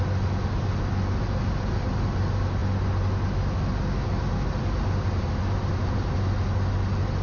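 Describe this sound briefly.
Cessna 172's piston engine and propeller running steadily in flight, heard inside the cabin as a loud, even drone with a low hum that shifts slightly a few times.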